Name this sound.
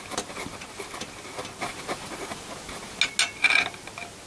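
spanner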